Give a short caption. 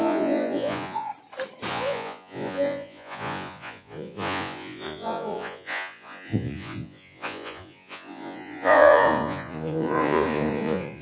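A dog barking and whining in short bouts, with faint voices in the background.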